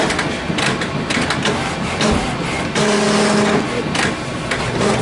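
Epson XP-970 inkjet printer printing its print-head alignment sheet: a run of mechanical clicks and ticks from the print carriage and paper feed. About halfway through, a steady motor whine lasts for roughly a second as the printed sheet is fed out.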